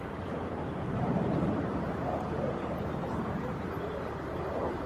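Russian fighter jet's engines running as a steady, rushing noise while the jet climbs vertically. The noise swells slightly about one and a half seconds in.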